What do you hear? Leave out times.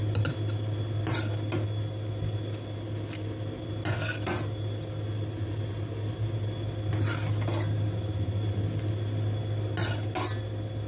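Metal ladle clinking against a glass serving bowl while stirring and scooping chicken and kidney bean soup.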